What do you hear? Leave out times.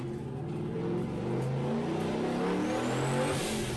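V8 engine of a Mitsubishi Space Wagon van accelerating hard under load, heard from inside the cabin, its pitch climbing with a thin high whistle.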